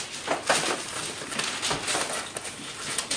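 Soft, irregular rustling of paper pages being turned as a Bible passage is looked up.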